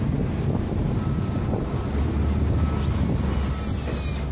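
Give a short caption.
Steady, noisy warehouse background rumble picked up on a moving hand-held phone.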